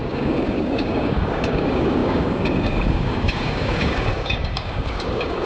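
Wind buffeting the microphone and sea water rushing past the bow of a sailboat under way in rough weather, steady throughout. A few faint clicks from the shackle and furler hardware being handled.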